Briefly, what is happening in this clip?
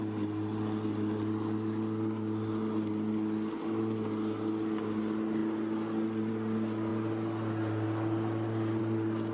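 Makita DLM382 cordless lawn mower running steadily as it is pushed across grass: a constant-pitch hum from the motor and blade over the rush of grass being cut.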